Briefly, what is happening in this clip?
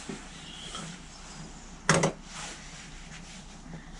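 Scattered clicks and knocks of tools and small parts being handled on a workbench.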